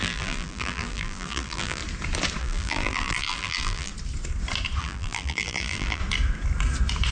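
Dog chewing, with irregular small crunches and crackles and one louder crunch about six and a half seconds in.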